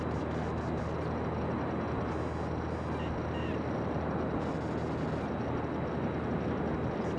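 Cessna 182 Skylane's six-cylinder piston engine and propeller running at a steady cruise-power drone in flight, mixed with a broad rush of airflow noise.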